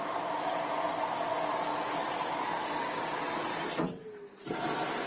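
LG WD-12231TB front-loading washing machine filling with water: a steady rush of mains water coming in through the inlet valve and the detergent dispenser. It breaks off for under a second about four seconds in.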